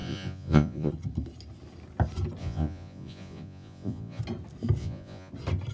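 Irregular metal clicks and clanks of a nut being run down a threaded rod, clamping a steel plate onto a head gasket to press it flat. The loudest clank comes right at the start, then roughly one or two knocks a second.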